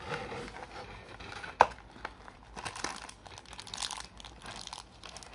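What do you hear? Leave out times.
Clear plastic blister tray and its paper insert being handled and opened, crinkling and crackling in uneven bursts.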